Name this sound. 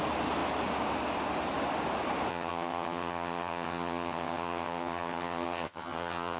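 river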